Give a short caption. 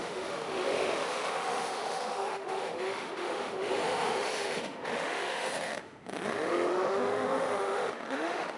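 Holden GTS ute's V8 engine revving hard through a burnout, with the tyres spinning and squealing against the pad.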